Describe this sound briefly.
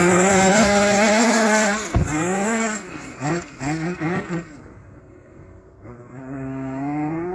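Radio-controlled Hormann HT3 buggy's small two-stroke petrol engine revving up and easing off again and again as it drives. Its buzz climbs and falls in pitch.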